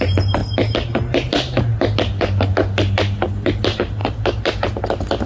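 Tap shoes' metal taps striking a thin board in a fast, rhythmic run of sharp clicks, several a second: tap dancing.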